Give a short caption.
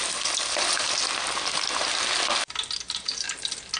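Breaded kabobs deep-frying in hot lard and peanut oil at about 375°F.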